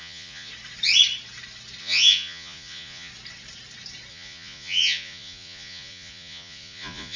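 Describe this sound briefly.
A small bird chirping: about nine short, high chirps, each falling in pitch, at irregular spacing, over a faint steady hiss and a low hum.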